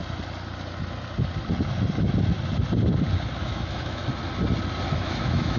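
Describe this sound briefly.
Tractor engine running steadily, driving a shaft-driven irrigation water pump. The pump's outlet pipe pours a heavy jet of water that splashes into the channel with a continuous rushing noise.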